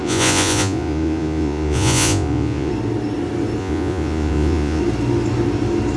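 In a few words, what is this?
spirit level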